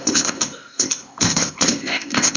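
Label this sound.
clicking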